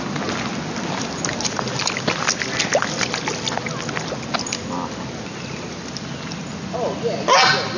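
Mostly quiet with faint scattered ticks, then one short, loud call about seven and a half seconds in.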